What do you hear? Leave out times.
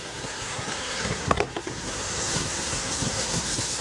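Fireworks display heard across water.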